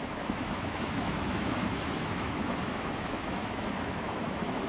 Daren Township, Taitung County - Sound of the waves
In the circular stone shore, The weather is very hot
Zoom H2n MS +XY